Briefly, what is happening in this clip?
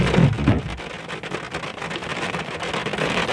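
Heavy rain falling on a car's windscreen and roof, heard from inside the car as a dense hiss of countless drop impacts, with a few short low rumbles.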